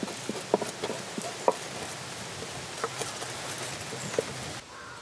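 Goatfish being scaled and cleaned by hand: quick scratchy scrapes and scattered sharp clicks over a steady hiss. The sound drops and changes abruptly near the end.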